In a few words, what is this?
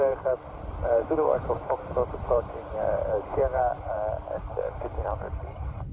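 radio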